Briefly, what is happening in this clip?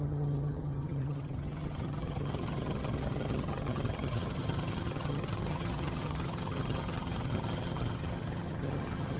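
Rescue helicopter hovering low overhead, its rotor and engine making a loud, steady drone that holds through the whole stretch.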